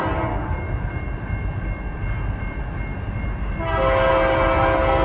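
Diesel locomotive air horn sounding for a grade crossing as a train approaches: one blast fades out about half a second in, and a louder, long blast starts about four seconds in and holds, over a low rumble.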